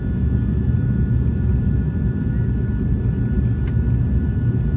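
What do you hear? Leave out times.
Cabin noise of an ATR 72-600's twin turboprops on final approach: a steady low drone with a strong hum and a few thin, steady high-pitched tones above it.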